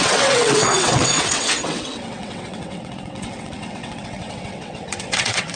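A loud crash as a cut tree limb comes down onto a wooden patio roof, breaking through it, with clattering debris that dies away over about two seconds. A low steady hum follows.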